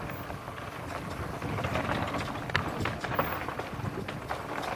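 Mountain bike descending a rough dirt trail at speed: a steady rumble of tyres over the ground, broken by irregular sharp knocks and rattles from the bike over bumps.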